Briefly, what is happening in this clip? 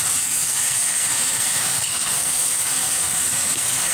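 Raw chicken pieces sizzling in hot oil in a large metal wok as they are stirred, the metal spatula scraping and ticking against the pan. The chicken is being seared on top of browned garlic, onion and ginger.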